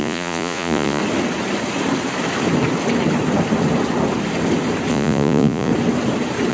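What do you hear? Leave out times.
Heavy monsoon downpour, a steady hiss of rain, with thunder rumbling low in several rolls.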